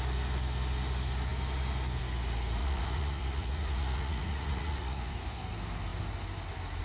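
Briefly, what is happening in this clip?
Diesel dump truck engine revving briefly as it manoeuvres.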